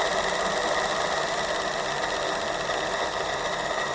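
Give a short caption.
Saito T2DR twin-cylinder model steam engine running steadily under steam, a fast even ticking beat.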